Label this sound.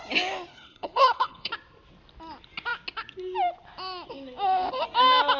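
laughter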